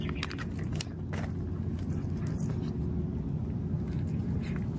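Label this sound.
cat eating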